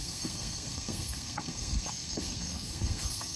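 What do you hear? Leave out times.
A steady chorus of crickets chirring, with a few soft footsteps on a paved road and scattered small clicks.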